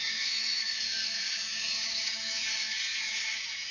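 Small DC drive motor of a Duracell drumming bunny running steadily at 3 volts with a high whir, its main gear slipped out of engagement, the fault that had stopped the bunny drumming. Near the end the pitch falls as the motor spins down and stops.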